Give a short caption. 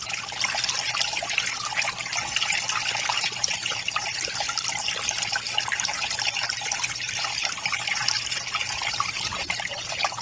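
Small stone waterfall trickling steadily over stacked flat rocks into a shallow pebble pool.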